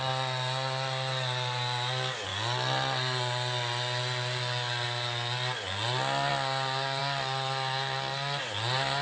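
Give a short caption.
Two-stroke chainsaw running hard, cutting felled tree trunks into short lengths.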